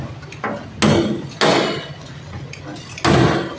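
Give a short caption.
Repeated hammering.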